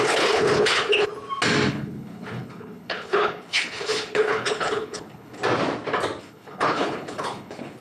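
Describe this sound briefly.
A hydraulic floor jack being pumped by its long handle to raise the side-by-side, with metal clanking and rattling on each stroke.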